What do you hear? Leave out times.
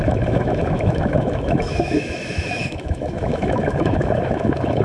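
Scuba regulator breathing, recorded underwater.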